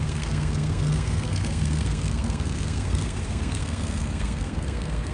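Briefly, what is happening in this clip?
City street traffic.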